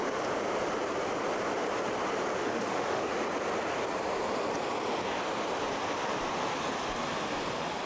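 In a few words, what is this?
river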